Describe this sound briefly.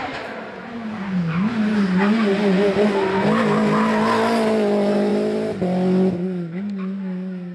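Rally car engines at high revs on a tarmac special stage, the pitch rising and falling with throttle and gear changes as the cars pass.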